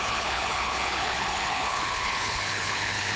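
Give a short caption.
Makita HS0600 270 mm circular saw running under load as it cuts through a timber railway sleeper at full depth. This pass goes through without binding or kicking back.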